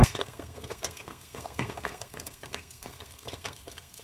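A heavy thump, then a run of irregular clicks and rattles that slowly fade away.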